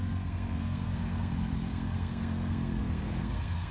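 ATV engine running at steady revs under a heavy rush of noise; the upper part of its hum fades out about three and a half seconds in.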